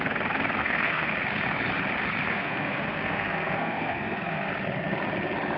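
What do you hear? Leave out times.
Helicopter turbine engine and rotor running loud and steady as the repaired helicopter takes off and flies low overhead. The noise swells and eases a little as it passes.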